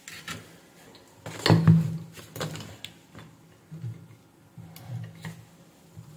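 Hands handling test leads and small tools on a workbench: scattered clicks and knocks, the loudest cluster about one and a half seconds in. A low buzzing hum comes and goes after that.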